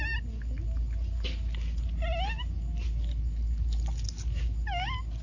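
Baby macaque giving three short, wavering, high-pitched coo calls, about two and a half seconds apart.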